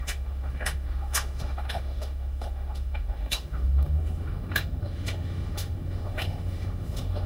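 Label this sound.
chewing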